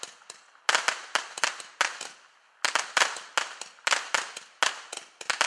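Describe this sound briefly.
Miracle Fireworks EMP, an 84-shot firework, firing shot after shot.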